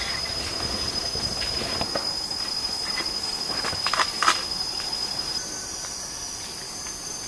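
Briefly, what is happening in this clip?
Rainforest insects trilling in one steady high note that shifts in pitch a couple of times, with a few sharp snaps or clicks scattered through.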